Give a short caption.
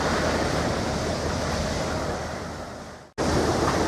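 Wind rushing over the microphone, a steady noise with no engine tone or distinct knocks.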